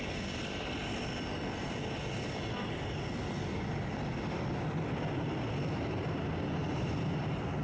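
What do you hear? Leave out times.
Airliner jet engines running steadily.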